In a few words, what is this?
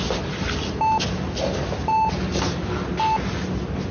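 heart monitor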